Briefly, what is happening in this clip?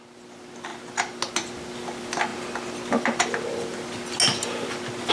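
Scattered light metallic clicks and taps of cylinder bolts and hand tools being worked on a Husqvarna 572XP chainsaw's cylinder, over a faint steady hum.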